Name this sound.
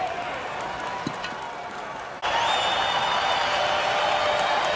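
ballpark crowd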